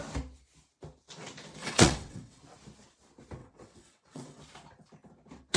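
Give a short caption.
Cardboard boxes and packaging being handled: irregular knocks, thuds and sharp clicks with bursts of rustling between them.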